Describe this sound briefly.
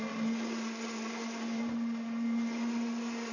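3-horsepower Omni blender running inside its closed sound-enclosure shield, blending carrots and water.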